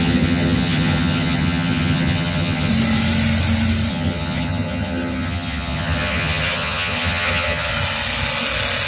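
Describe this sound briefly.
Makita hedge trimmer running steadily while its blades cut through a low leafy shrub.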